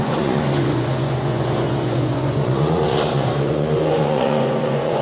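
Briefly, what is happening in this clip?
Waves and wind rushing over the water.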